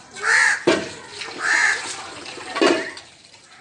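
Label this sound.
crow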